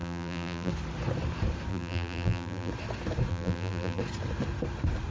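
Clumps of damp dirt tipped from a small plastic tub, dropping and sliding onto the floor of a hard plastic bin as irregular soft thuds and knocks, the loudest about five seconds in.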